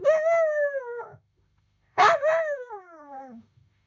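A dog giving two drawn-out, howling whines of complaint, the sound of an annoyed dog demanding play. The first call holds its pitch and drops off at the end; the second starts sharply and slides down in pitch.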